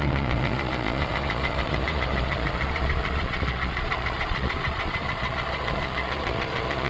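Infiniti G35's 3.5-litre V6 running with a hard, rapid, steady knock from the bottom end, which the owner puts down to cut, damaged crankshaft bearings.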